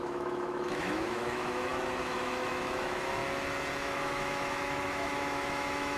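Portable fire pump engine running at high revs; about half a second in its pitch climbs and settles higher as it comes to full throttle, and a loud rushing hiss joins it and holds steady.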